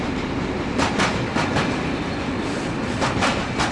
Two Belgian class 55 diesel engines with a freight train climbing the ramp towards Visé Haut. Zoom H2.
Vise, Belgium